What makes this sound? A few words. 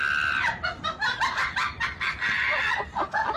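human laughter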